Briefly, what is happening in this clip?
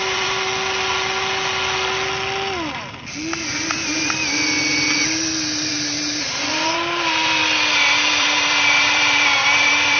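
Electric motors of a remote-control model excavator whining steadily as it digs, stopping and restarting at a slightly different pitch each time a new movement starts.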